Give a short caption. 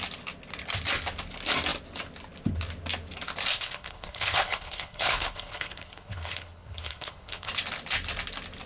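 Foil trading-card pack wrappers being torn open and crinkled by gloved hands, with the stacked cards slid out.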